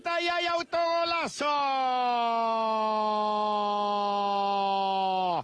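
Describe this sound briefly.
Football commentator's voice: a rapid excited call.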